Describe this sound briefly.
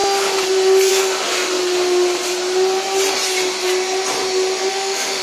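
Stainless-steel drum wet-and-dry canister vacuum running steadily, its hose nozzle worked over fabric sofa upholstery: a steady motor hum over rushing air, the pitch wavering slightly, with a few light knocks.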